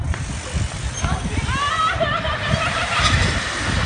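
Distant voices calling out in drawn-out, wavering tones over a steady low rumble.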